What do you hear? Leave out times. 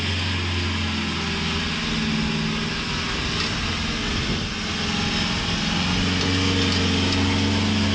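Land Rover Defender 90's engine pulling hard up a steep, loose dirt track, its pitch shifting up and down as the throttle changes, with a steady hiss of tyres and gravel over it.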